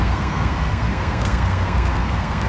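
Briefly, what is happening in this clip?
A car passing by on a nearby road.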